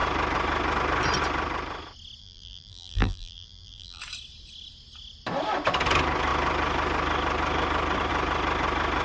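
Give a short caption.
Tractor engine running steadily with a low pulsing.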